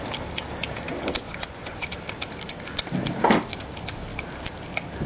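Common brushtail possum chewing a banana: a fast, irregular run of small smacking, clicking chews, with one louder, longer mouthful sound about two-thirds of the way through.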